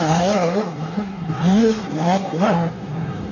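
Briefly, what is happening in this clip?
Small 65cc two-stroke motocross bike engines revving hard, their pitch rising and falling quickly over and over with throttle and gear changes.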